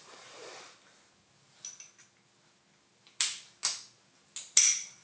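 Small steel tooling parts clicking together as an ImpactaDie hex die nut and flush collar are fitted into the die holder: a faint click or two about one and a half seconds in, then four sharp metal clicks in the second half, the last one ringing briefly.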